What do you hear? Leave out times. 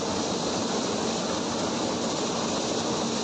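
Japanese compact rice combine harvester running at work in the paddy: a loud, steady machine noise of engine and cutting and threshing gear, with a constant humming tone. The sound shifts abruptly a few times.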